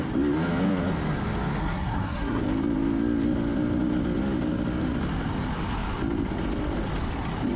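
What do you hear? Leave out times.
Enduro motorcycle engine being ridden hard off-road, its pitch repeatedly rising and falling with throttle and gear changes, over a steady noisy rumble.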